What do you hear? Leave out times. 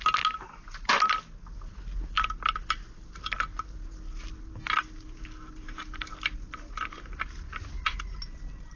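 Hollow concrete blocks being handled and set in place.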